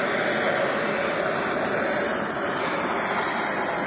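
Handheld gas torch running with a steady rushing hiss as its flame is played over the wood to scorch the surface.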